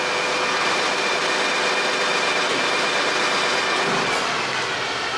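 A machine running steadily, a loud even whir with faint steady tones over it, and one sharp click about two and a half seconds in.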